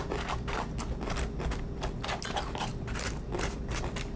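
A person chewing a mouthful of food close to the microphone, with crisp crunching several times a second.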